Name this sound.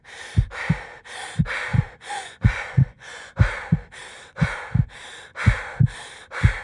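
breathing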